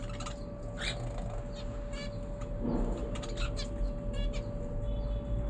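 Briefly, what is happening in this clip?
Aviary birds chirping with short scattered calls and fluttering their wings.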